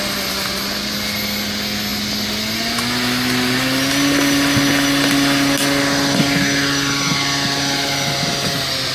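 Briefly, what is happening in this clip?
Small RC seaplane's motor and propeller whining, its pitch following the throttle.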